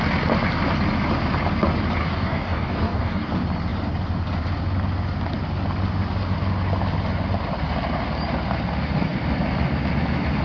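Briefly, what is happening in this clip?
A 1985 Chevrolet D30's 6.2-litre diesel V8 engine running steadily, over a noisy hiss.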